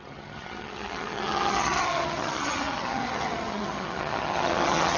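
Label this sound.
race car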